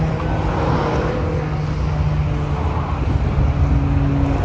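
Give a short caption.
A motor vehicle engine running with a low hum.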